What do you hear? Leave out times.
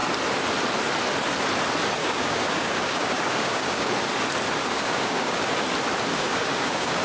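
Forest mountain creek rushing and splashing over small rocky cascades, a steady rush of water.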